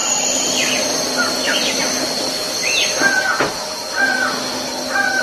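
Dawn birdsong over a steady high insect drone: a few short falling bird notes, then a bird repeating a short call about once a second.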